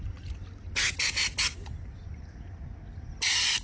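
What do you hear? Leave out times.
Water splashing as scuba divers move at the surface.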